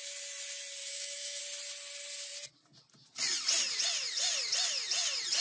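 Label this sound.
angle grinder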